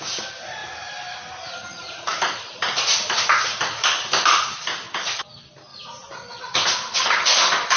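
Table tennis rally sounds: a ping-pong ball clicking back and forth between bats and table in two runs of quick hits, one about two seconds in and one about six and a half seconds in, with a sharper, louder hit just before the end.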